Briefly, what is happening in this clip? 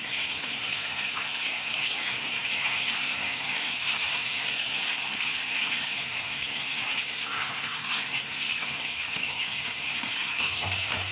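Whole tilapia shallow-frying in a little oil on a nonstick tawa: steady sizzling, with light scrapes and taps of a wooden spatula.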